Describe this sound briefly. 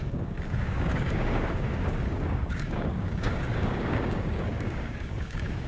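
Wind buffeting a bike-mounted action camera's microphone as a mountain bike rolls down a dirt jump line, with the rumble of knobby tyres on hardpacked dirt.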